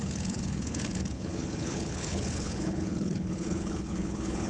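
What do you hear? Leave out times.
Motorcycle engines running at highway cruising speed close by, a steady hum over road and wind noise.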